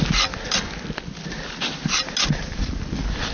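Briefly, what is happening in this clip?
Crampon-shod mountaineering boots kicking steps into hard snow and ice on a steep downclimb.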